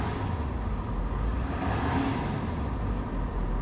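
Ford F-350 Super Duty pickup engine given a light rev above idle, heard from inside the cab.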